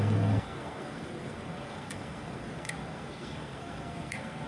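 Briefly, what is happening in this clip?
Hobby knife carving a small wooden tadpole model by hand, with a few faint sharp clicks as chips come off.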